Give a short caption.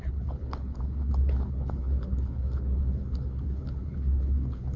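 A rabbit chewing a dried pumpkin leaf, with many quick, irregular crisp crunches over a low steady hum.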